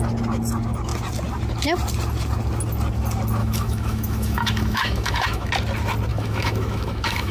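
A dog playing with a large hard egg-shaped toy ball, knocking and biting it: a few sharp knocks come in a quick cluster a little after the middle, over a steady low hum.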